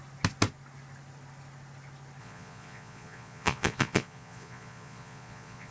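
Steady low hum with sharp knocks over it: two close together near the start, then four in quick succession about three and a half seconds in.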